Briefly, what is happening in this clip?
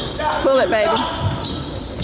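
A basketball bouncing on a hardwood gym floor during a game, echoing in the large gym, with voices calling out over it.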